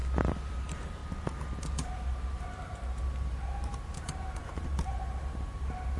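Slow typing on a computer keyboard: scattered, irregular key clicks over a steady low hum.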